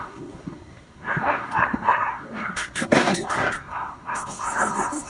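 Pug puppy making short yips in several brief bursts.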